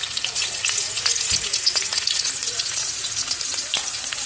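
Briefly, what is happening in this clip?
Garlic, red onion and tomato sizzling in hot oil in a metal wok, stirred with a wooden spatula that clicks and scrapes against the pan.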